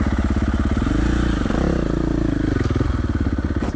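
2023 KTM 450 XC-F's single-cylinder four-stroke engine running, with the revs rising and falling back once in the middle.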